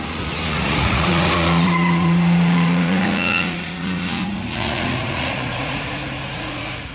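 Porsche 911 Turbo's turbocharged flat-six pulling hard past, its pitch rising, dipping briefly near the middle at a gear change, rising again, then falling and fading as the car drives away. Short tyre squeals come around one and a half and three seconds in, as it turns into a hairpin.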